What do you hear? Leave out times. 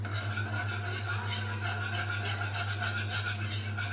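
A wire whisk stirring flour into hot, bubbling oil in a metal pan, in quick, regular strokes that scrape the pan, over a light sizzle: the flour-and-oil roux that starts a cheese sauce.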